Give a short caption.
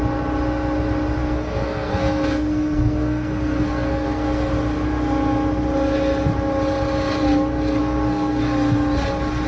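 John Deere 326E skid steer loader's diesel engine running steadily at a constant speed.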